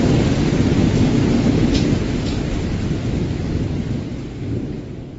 Sound effects > Natural elements and explosions
THUN-Samsung Galaxy Smartphone, CU Thunder Crash, Loud, Distant Rain Nicholas Judy TDC
A loud thunder crash and distant rain.
Phone-recording, rain, loud, crash, lightning, thunder, rumble, distant